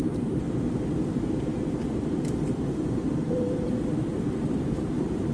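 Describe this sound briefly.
Airbus A321neo passenger cabin in flight: a steady, low engine and airflow drone.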